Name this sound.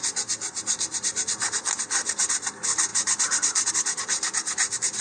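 sandpaper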